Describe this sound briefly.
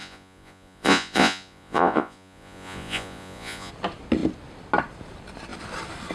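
Claw hammer driving nails into cedar fence board.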